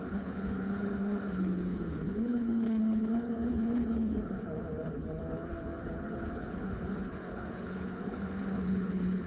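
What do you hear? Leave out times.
Peugeot 206 1.6-litre four-cylinder engine under hard driving on a wet track, heard from inside the car.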